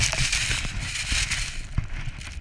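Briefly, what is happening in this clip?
Snowboard sliding and scraping over choppy snow at speed, a loud hiss over a heavy rumble of wind on the camera's microphone.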